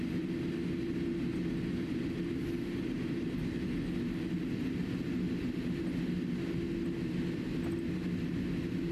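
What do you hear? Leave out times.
Boeing 787-8 cabin noise during taxi: the steady hum of the GEnx-1B turbofans at low taxi thrust, with low droning tones throughout.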